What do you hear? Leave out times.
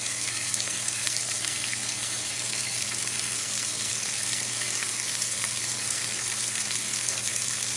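KitchenAid top-loading washing machine filling.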